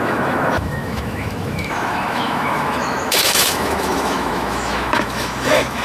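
Plastic wrap crinkling briefly in the middle, then a single sharp knock, over a steady outdoor background.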